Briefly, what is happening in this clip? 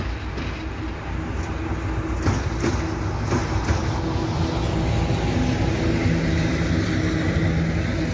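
A locomotive running light.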